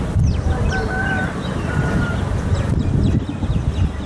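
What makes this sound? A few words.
train horn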